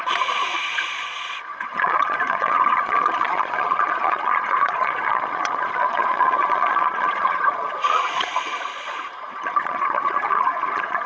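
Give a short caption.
Scuba diver breathing through a regulator underwater.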